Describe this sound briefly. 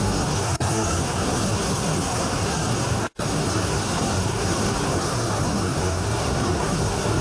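Jet engines of the Indonesian presidential aircraft running steadily on the ground: a constant rushing noise with a faint steady whine.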